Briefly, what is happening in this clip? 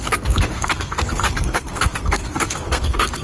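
Footsteps on asphalt: a Cavalier King Charles Spaniel in rubber booties walking on a leash, its feet making quick, light taps, along with the walker's steps. A low rumble sits under the taps.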